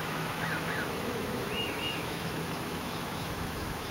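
Steady outdoor background hiss with a faint low hum, and a brief high two-note chirp about two seconds in; the sound begins to fade near the end.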